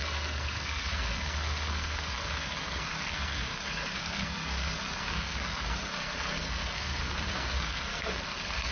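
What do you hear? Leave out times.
Steady rush of running water in a shallow stream, with a low rumble coming and going underneath.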